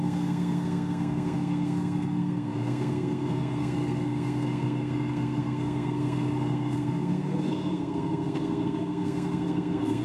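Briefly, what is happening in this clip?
Work boat's engine running steadily while the vessel manoeuvres, its pitch stepping down and up a few times as the throttle is changed.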